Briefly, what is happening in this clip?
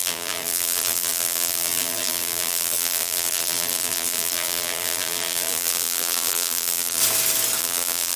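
Vacuum cleaner running on carpet with a steady hum, and crackling and rattling now and then as grit and debris are sucked up.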